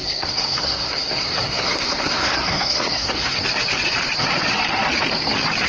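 Steady high-pitched insect drone from the trailside vegetation, with scattered clicks and rattles from mountain bikes rolling over a rough dirt trail.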